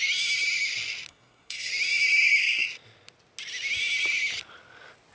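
Toy unicorn's sound button playing a recorded horse whinny through a small speaker, three times in a row with short gaps. Each whinny lasts about a second, sounds high and thin, and cuts off abruptly.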